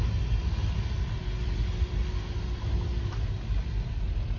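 VW T5 campervan's engine and road noise from inside the cab while driving: a steady low rumble.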